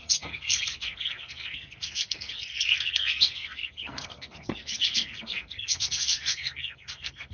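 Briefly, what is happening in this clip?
Many small aviary birds chirping and calling together in a dense chatter of short, high calls.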